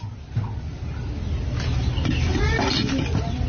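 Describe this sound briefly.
Dry wooden sticks snapping as they are broken by hand for firewood: about nine sharp cracks at uneven intervals, with quieter rustling and scraping of twigs between.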